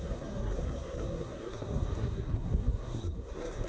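Strong gusty wind rumbling on the microphone over the steady burn of a SOTO regulator gas stove heating a pot of water.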